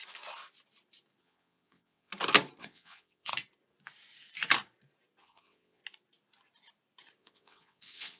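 Hand-held decorative border punch crunching through a strip of cardstock, a few sharp clunks with paper sliding and rustling between them as the strip is moved along the punch.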